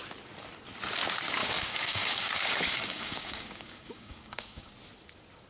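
A brush shelter of leafy branches collapsing: a crackling, rustling crash of twigs and leaves lasting about two seconds, with a few single twig snaps before and after it.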